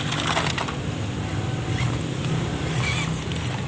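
A WPL C24 RC crawler pickup drives down a dirt slope: its small electric motor and geared drivetrain give a steady low whir, and its tyres crunch and scrape on the dry soil, with gritty crunches about half a second in and again near the end.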